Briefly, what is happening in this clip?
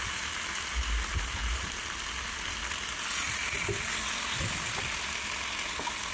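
Marinated chicken pieces going into hot oil in a nonstick frying pan.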